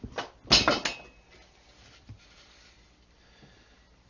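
A sharp click, then a short clatter of wooden knocks about a second in, as a bench vise is opened and the pine workpiece in it is shifted and handled.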